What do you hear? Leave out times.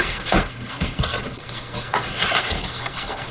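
Cardboard trading-card box being opened by gloved hands: scattered taps, clicks and rubbing as the flaps are folded back and the inner box is worked out.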